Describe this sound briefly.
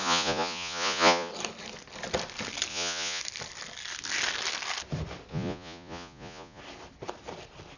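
Plastic film crinkling and tearing as a supermarket punnet of shiitake mushrooms is unwrapped.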